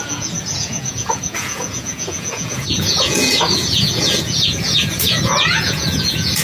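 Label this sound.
chicken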